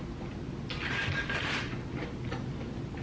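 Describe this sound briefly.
Close-up eating sounds: chewing a forkful of lettuce salad, with small wet mouth clicks.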